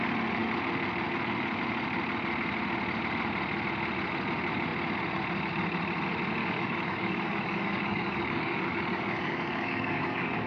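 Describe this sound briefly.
Diesel engines of a Hyundai wheeled excavator and a farm tractor running steadily while the excavator loads sand into the tractor's trolley.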